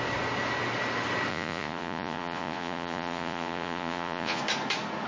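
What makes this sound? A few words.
cheese grater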